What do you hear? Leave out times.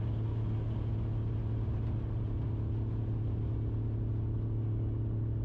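Combine harvester running steadily with a deep, even hum while its unloading auger empties soybeans into a semi's hopper trailer.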